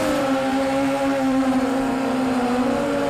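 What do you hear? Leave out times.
Suzuki Hayabusa's inline-four held at steady high revs during a burnout, its rear tyre spinning on the track.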